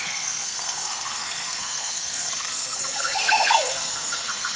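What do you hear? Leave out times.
Outdoor ambience of insects chirring steadily in a fast pulsing rhythm under birdsong.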